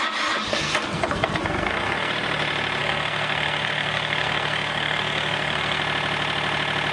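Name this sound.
sawmill engine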